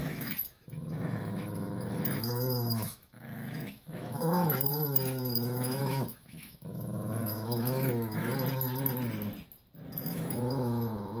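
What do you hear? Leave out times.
Small dogs growling while playing tug of war over a toy, a playful tugging growl and not a fight.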